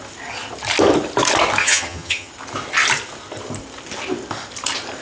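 Bath water splashing and sloshing as a toddler moves in the tub. There are several short splashes, the sharpest about half a second in.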